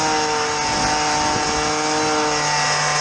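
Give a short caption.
A motor-driven machine running steadily at a constant speed.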